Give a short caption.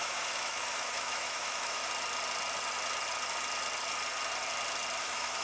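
Steady machine-like hum and hiss with a few constant whining tones, unchanging throughout.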